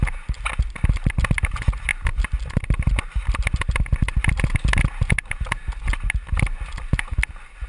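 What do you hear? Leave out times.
Downhill mountain bike ridden fast over dirt and rocks, heard from a helmet-mounted camera: a constant rapid clatter and rattle of the bike over the rough trail, over a heavy low rumble.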